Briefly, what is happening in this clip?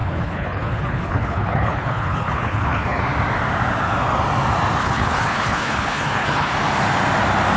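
Airbus A320-200 jet engines on the landing roll-out just after touchdown.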